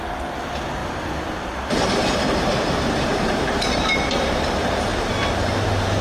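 Railway yard noise by a standing SBB electric locomotive and coaches: a steady rumble that steps up louder about two seconds in, then a few sharp metallic clinks just past the middle, and a low steady hum near the end.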